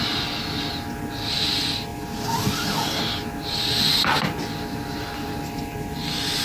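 Paracord being pulled and slid through a woven bracelet by hand: a few soft, faint swishes of cord rubbing on cord, with one sharp click about four seconds in.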